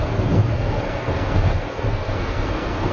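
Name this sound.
jet airliner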